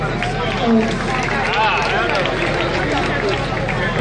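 Voices of people talking outdoors, with the general chatter of a street gathering.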